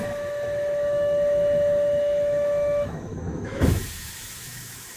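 Kyoto subway 20 series train's door buzzer sounding as one steady electric buzz, cutting off about three seconds in. Just before four seconds there is a thump from the doors, followed by a hiss.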